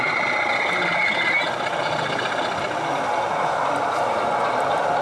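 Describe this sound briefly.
O gauge model BR Class 25 diesel locomotive moving slowly, its sound-fitted speaker giving a steady diesel engine note with a fine even clatter.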